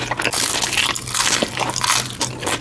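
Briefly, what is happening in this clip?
Close-miked biting and chewing of crispy battered fried fish and fries.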